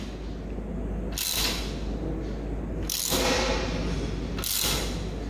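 Socket ratchet on the crankshaft snout of a 2JZ-GTE engine, turning the bare crankshaft by hand. The pawl clicks in three short runs about a second and a half apart as the handle swings back. The crankshaft turns freely with no binding.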